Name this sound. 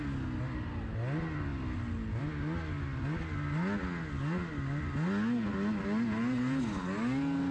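snowmobile engine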